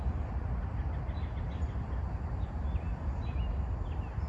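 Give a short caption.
Outdoor ambience of a steady low rumble with birds chirping and trilling on and off throughout.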